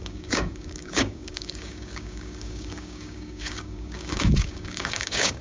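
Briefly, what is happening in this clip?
Hands squeezing, folding and pulling apart a large mass of fluffy slime, giving irregular sticky crackles, pops and squelches.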